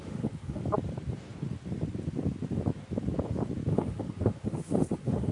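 Electric fan running close to a video-call microphone: an uneven, low rumbling noise picked up as background noise on the call.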